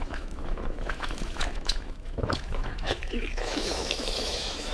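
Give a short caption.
Close-miked eating of roast chicken: biting, tearing and chewing the meat, with many short irregular clicks and crackles.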